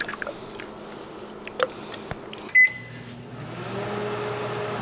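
A few light clicks, then a microwave oven's keypad beeps once, about three seconds in. The oven starts running with a steady low hum that grows a little louder.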